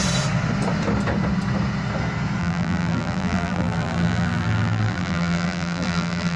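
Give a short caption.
Hyundai excavator's diesel engine running steadily.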